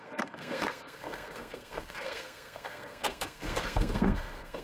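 Short, sharp sniffs and breaths from a man who has just snorted a line of powder, with scattered light knocks and a louder low thump about four seconds in.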